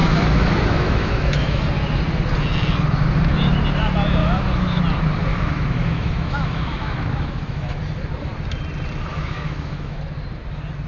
Tamsui District, New Taipei City - Sitting in front of the square
Sitting in front of the square, The distance protests, Many tourists, Footsteps, Traffic Sound
Please turn up the volume a little. Binaural recordings, Sony PCM D100+ Soundman OKM II
Danshui District, New Taipei City, Taiwan, 5 April 2014